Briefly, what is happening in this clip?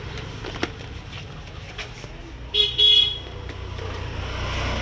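Road traffic passing.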